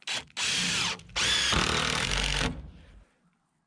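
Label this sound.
cordless drill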